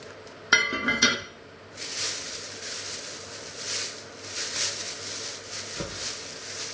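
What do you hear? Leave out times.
Chicken pieces sizzling in hot oil in an enamelled cast-iron pot.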